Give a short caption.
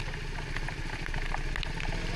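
KTM motorcycle engines idling with a steady low hum, overlaid with many sharp, irregular clicks from rain striking the camera housing.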